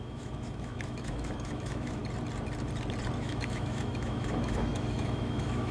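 Wire whisk beating thick chocolate batter in a ceramic bowl: a fast, steady run of light ticks as the wires strike the bowl, over a low hum.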